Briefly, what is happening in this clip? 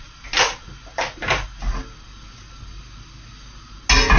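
Kitchen handling sounds.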